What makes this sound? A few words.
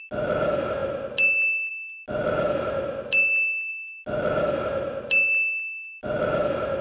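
burp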